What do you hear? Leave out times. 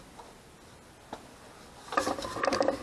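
Plastic driver-bit case being handled and opened.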